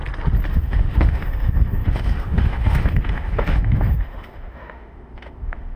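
Mountain bike rattling and clattering over a rocky trail descent, with many sharp knocks from the frame and chain and a low rumble of bumps and wind on the camera. About four seconds in it drops to a quieter rattle with a few clicks.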